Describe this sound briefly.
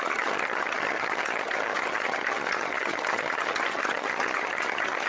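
Audience applauding steadily, a room full of hands clapping.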